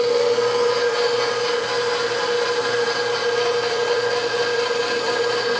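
Electric stand mixer running on low speed, stirring dry flour, baking powder and salt in its bowl: a steady motor hum.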